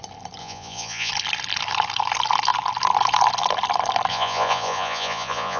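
Coffee pouring in a thin stream into a ceramic mug, a splashing trickle. It swells louder about a second in and stops just before the end.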